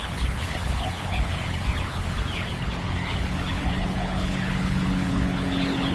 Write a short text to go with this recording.
Birds singing, Forest and Wind, Zoom H2n MS+XY